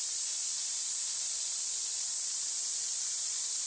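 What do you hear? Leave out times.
Hose nozzle spraying a steady jet of water into a shallow plastic tub of water: a constant, high hiss.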